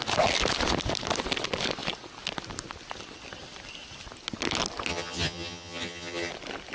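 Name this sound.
handling noise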